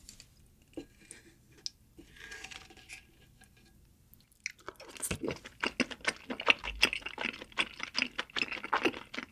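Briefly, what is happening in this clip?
Close-miked mouth sounds of eating.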